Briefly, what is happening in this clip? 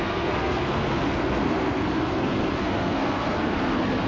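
Jet aircraft engines running loud and steady: an even, unbroken rushing noise with no change in level.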